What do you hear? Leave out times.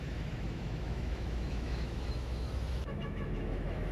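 Busy road traffic: a steady low rumble of passing motorbikes and cars.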